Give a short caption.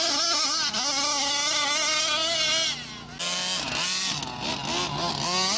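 O'Neill Brothers 50.8cc inline twin two-stroke engine of an HPI Baja 5B RC buggy, running on methanol, revving up and down as it is driven hard.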